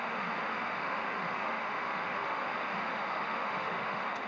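Connex 3300HP CB radio's receiver hissing steadily with static through its speaker while fed a test signal at about -128 dBm, right at the edge of its sensitivity; the tone is not really audible under the noise.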